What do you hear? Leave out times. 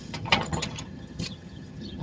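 Metal clicks and clinks from a mower deck's gauge wheel as its height pin is pulled and the wheel spindle is shifted up or down in its tube, about a dozen sharp irregular clinks.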